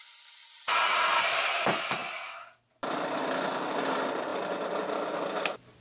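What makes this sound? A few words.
drill press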